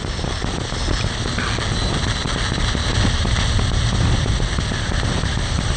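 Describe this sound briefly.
Steady crackling with rapid, irregular clicks over a hiss from an AA battery clamped between the clips of a car battery charger, as the charger forces current through it and it heats toward bursting.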